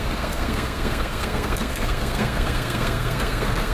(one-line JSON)
{"title": "南島金崙診所, Jinlun, Taimali Township - rain", "date": "2018-04-13 19:26:00", "description": "rain, traffic sound, Village Message Broadcast Sound\nBinaural recordings, Sony PCM D100+ Soundman OKM II", "latitude": "22.53", "longitude": "120.96", "altitude": "41", "timezone": "Asia/Taipei"}